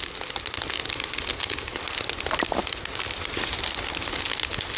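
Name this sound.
campfire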